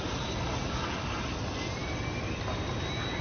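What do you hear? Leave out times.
Fire apparatus diesel engines running steadily, a heavy continuous rumble.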